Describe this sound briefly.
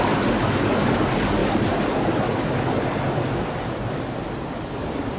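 Small spring-fed waterfall pouring over rocks into a shallow stream: a steady, dense rush of falling and splashing water.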